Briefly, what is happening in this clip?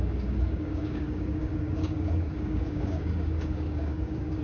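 Solaris city bus under way, heard from inside near the front: a steady low rumble of drivetrain and road.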